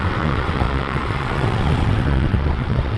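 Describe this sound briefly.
Wind rushing over the microphone of a moving scooter, with the hum of road traffic from trucks and cars passing on a busy multi-lane road.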